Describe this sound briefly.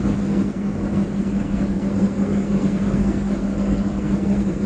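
A steady low hum, one constant tone, over a rough rumbling background noise.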